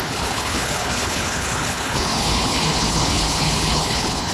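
Steady roadside traffic and truck engine noise, with a low engine hum coming in about halfway through.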